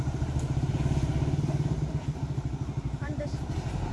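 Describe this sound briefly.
Diesel engine of a Mitsubishi Fuso 220PS 6x4 dump truck working under load as it crawls through deep mud ruts. It is a low engine throb that swells and eases as the driver works the throttle.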